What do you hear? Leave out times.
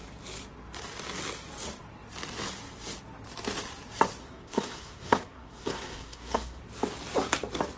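Hands pressing and kneading slime, with metallic foil crinkling and tearing over it and many sharp little pops and crackles. Later, soft white slime is squished and pulled, and the crackling comes faster and louder.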